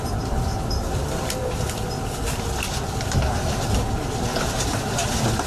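Inside the cabin of a JR 681 series electric train moving along a station platform: a steady low running rumble with a few scattered light clicks.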